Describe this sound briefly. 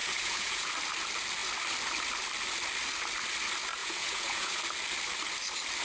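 Water trickling and splashing down a small rockery waterfall into a garden pond, a steady rushing that briefly cuts out a few times.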